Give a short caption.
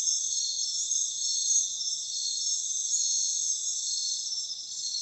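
Dense chorus of night insects.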